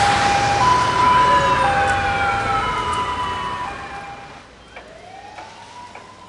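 Ambulance two-tone siren alternating between a high and a low note about once a second, over road traffic noise. It fades about three and a half to four and a half seconds in, leaving a fainter siren wail that rises and then falls.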